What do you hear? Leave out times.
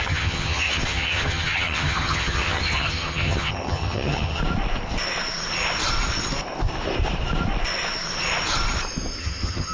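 Night chorus of insects and frogs in a tropical jungle, with a steady high-pitched trill that breaks off and comes back, over close rustling and knocks of camp gear being handled.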